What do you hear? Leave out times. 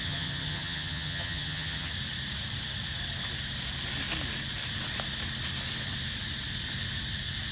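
Steady forest insect chorus, a constant high-pitched buzzing drone, over a steady low hum.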